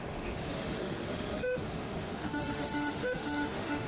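Metal detector beeping over a buried coin target: one short beep about one and a half seconds in, then a rapid run of repeated short beeps, about four or five a second, from about two and a half seconds in. Steady surf and wind noise behind it.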